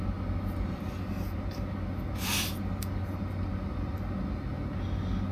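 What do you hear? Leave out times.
Semi truck's diesel engine idling, a steady low hum heard inside the cab.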